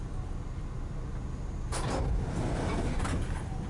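MBTA subway car running through a tunnel: a steady low rumble of wheels on rail, with a louder rattling clatter about one and a half seconds in and a smaller one a second later.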